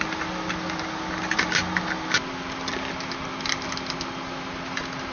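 Light clicks and taps of 3D-printed PET-CF plastic body panels being handled and pressed onto a scale RC car's body, with two sharper clicks about one and a half seconds in.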